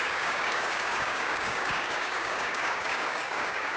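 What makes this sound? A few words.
audience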